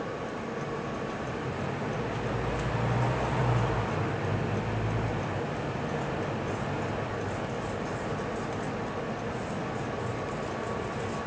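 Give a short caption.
Inside a Scania K320UB city bus under way: the engine's low drone with road noise and a steady air-conditioning hum.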